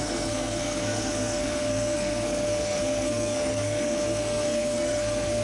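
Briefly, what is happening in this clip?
CWF-series ultrafine powder grinder running steadily while pulverising wood shavings into fine powder: a continuous whirring rush with a constant high whine.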